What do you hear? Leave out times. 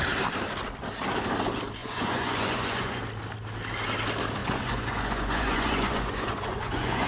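Tamiya Juggernaut 2 RC monster truck driving on loose gravel: its stock electric motors and geartrain run while the big tyres crunch over the stones.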